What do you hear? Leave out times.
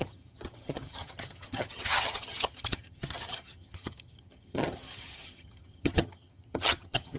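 Cellophane shrink wrap crinkling and tearing as it is stripped off sealed trading-card boxes, in irregular bursts, with occasional sharp knocks of the card boxes being handled on the table.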